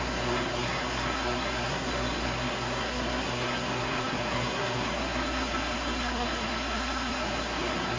Backrooms Ambience
Featured in the game 'Noclip VR'!! Thank you so so much, Reality Games Online!
This is heavily inspired by the urban myth and/or creepypasta called The Backrooms, which have a very distinct atmosphere to them. This is my interpretation. However, this isn't exclusively for backrooms-related stuff! So by all means, if you're simply in need of some interior ambience of any sort, that's also why I made this for you.
No advanced processing was used to achieve this sound. I recorded an electrical box in my garage for the buzzing. For the 2nd layer, I turned on some fans in my room, and made a long mono recording of the white-noise. I then split the recording in half, and used each half for the left and right channel, giving it a stereo sound. I then spent an hour leveling all of it because I'm a perfectionist. Yay.
Hardware & Software Used:
-Audacity
-Zoom H4n Pro (Buzzing)
-Rode NT1 (Fan-noise)
(As long as you don't blatantly steal credit, of course.)
room, electricity, workplace, inside, creepypasta, ambience, fluorescent